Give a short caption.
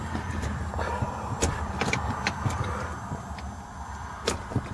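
Five-speed manual gear lever being worked by hand through the gears, its shift linkage giving off irregular clicks and clunks.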